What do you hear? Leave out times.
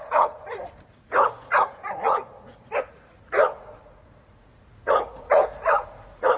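A dog barking over and over in quick runs of short barks.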